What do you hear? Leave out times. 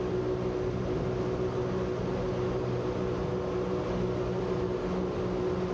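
Jungfrau cogwheel rack railway train running at steady speed: an even hum of several steady tones from its electric drive and rack gearing over constant running noise.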